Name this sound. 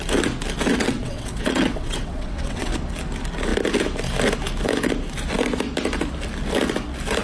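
ice chewing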